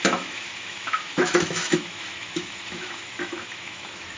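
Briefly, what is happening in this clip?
Chopped okra sizzling steadily in hot oil in a metal pan.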